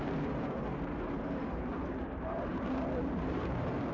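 Jet noise from a Eurofighter Typhoon's twin Eurojet EJ200 engines as the fighter flies by in its display: a loud, steady rush with faint tones that slowly shift in pitch.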